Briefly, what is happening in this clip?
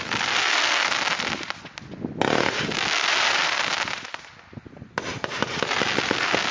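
A 126-shot, 500-gram firework cake with 0.6-inch and 1-inch tubes firing rapid shots in long, dense runs of bangs and crackle.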